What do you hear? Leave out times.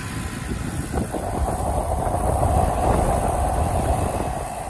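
Carrier Sentry 15 heat pump outdoor unit running in cooling mode.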